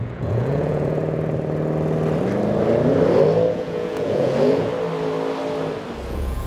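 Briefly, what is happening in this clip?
Audi S8's twin-turbo 4.0 V8 accelerating hard.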